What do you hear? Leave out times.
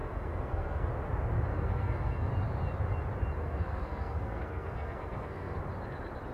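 Engine noise of a passing aircraft slowly fading away, leaving a steady rumble.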